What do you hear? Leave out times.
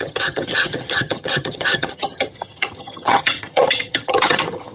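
Ratchet wrench clicking in quick, irregular runs as it tightens the bottom nuts of a new engine mount.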